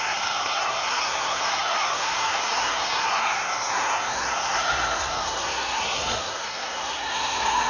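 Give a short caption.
Electric hot-air blower running steadily, its air rushing against a soft PVC inflatable to heat a stuck glue spot loose.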